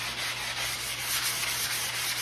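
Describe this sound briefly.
Hand-sanding a varnished wooden covering board with folded 220-grit sandpaper: steady back-and-forth rasping strokes of the paper over the varnish. This is the light sanding between varnish coats, after the drips have been shaved off, that readies the board for the next coat.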